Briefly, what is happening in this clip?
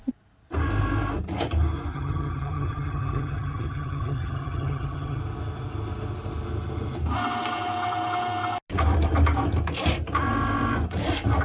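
Cricut Maker 3 cutting machine running a debossing pass with its QuickSwap debossing tip: steady motor whirring with a low rumble, broken by clicks.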